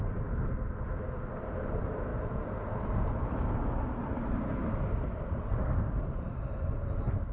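Riding noise of an electric bike at about 28 mph: wind rushing on the microphone and the tyres humming over a grooved concrete bridge deck, with a faint steady tone underneath. It eases a little near the end.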